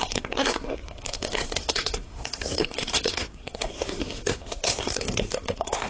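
Crunching and crackling as of biting and chewing something brittle: a dense, irregular run of crunches that goes on throughout, matched to a man biting into a steel tumbler.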